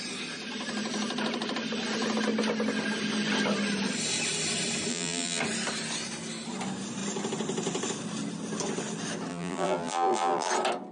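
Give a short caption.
Oxy-fuel cutting torch hissing steadily as it cuts through the steel plate of a crane boom.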